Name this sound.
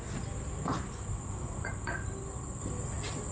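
bowl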